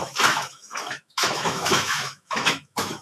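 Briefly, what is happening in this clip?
A wet, soapy fleece blanket being scrubbed and rubbed by hand on a concrete floor while laundry is washed by hand.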